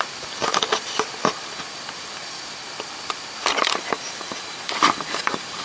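Handling noise from a handheld camera: irregular clicks, knocks and rustles of fingers and hand on the camera body, with the loudest pair of knocks a little past the middle.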